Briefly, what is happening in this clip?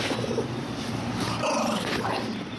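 A dog growling and barking in several short outbursts.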